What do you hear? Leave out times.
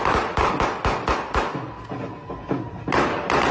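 Celebratory gunfire from rifles fired into the air.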